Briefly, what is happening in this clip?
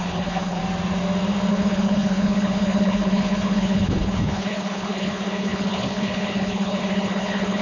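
Truck-mounted crane's diesel engine running steadily at raised speed while holding a suspended load.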